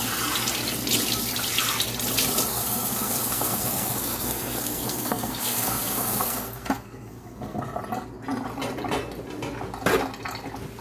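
Kitchen sink tap running steadily while hands are washed under it, then shut off about two-thirds of the way through. Afterwards come quieter handling sounds and a single sharp knock near the end.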